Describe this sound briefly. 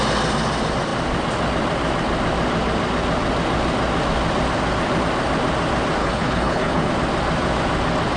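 Scania R 500 truck's V8 diesel with an open (straight-piped) exhaust, running loud and steady.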